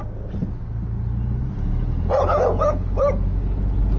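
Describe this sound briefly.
Stray dog barking.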